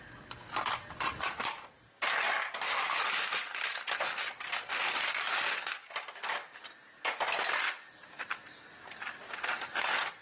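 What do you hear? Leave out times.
Plastic housing parts of a Canon Pixma MG3550 inkjet printer clattering, clicking and cracking as they are handled and pried apart by hand. The rapid clicks come in long busy stretches.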